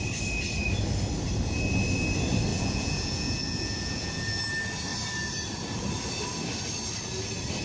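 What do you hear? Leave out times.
Covered hopper cars of a freight train rolling past close by: a steady rumble of steel wheels on rail, with high-pitched wheel squeal coming and going in several thin tones.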